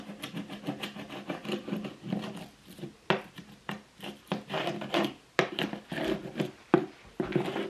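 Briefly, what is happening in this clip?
Stiff dish brush scrubbing over an old painted wooden window frame in quick, irregular rasping strokes with short pauses, knocking off loose, flaking paint chips.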